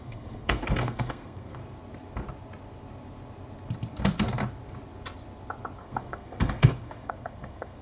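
Computer keyboard being typed on in a few short bursts of keystrokes with pauses between.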